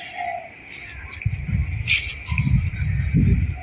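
Insects chirring steadily in garden vegetation, with a low irregular rumble building from about halfway through.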